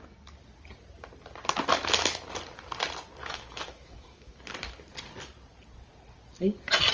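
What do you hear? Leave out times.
Plastic bag of shredded cheese crinkling and rustling in irregular bursts as it is shaken and handled.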